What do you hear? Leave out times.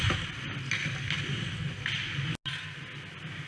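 Ice hockey rink sounds close to the goal: ice skates scraping and cutting on the ice, with occasional sharp knocks over a steady low rumble.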